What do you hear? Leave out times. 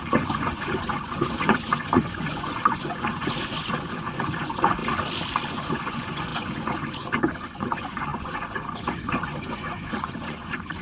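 Water splashing, gurgling and trickling against a kayak's hull as it is paddled through choppy water, in an uneven run of small splashes.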